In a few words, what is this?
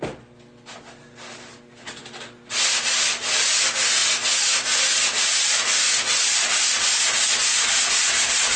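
sanding block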